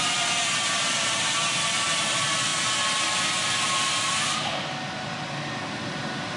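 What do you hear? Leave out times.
A BTU TCA62-6-72E48 conveyor belt furnace running under test: a steady mechanical whir with several humming tones that waver in pitch.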